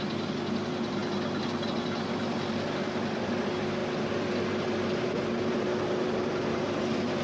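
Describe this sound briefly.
Fendt 415 Vario tractor's four-cylinder diesel engine running steadily under load while it pulls a Krone Comprima V150 XC round baler picking up and baling lucerne, the baler's machinery running along with the engine. The sound grows slightly louder as the tractor comes closer.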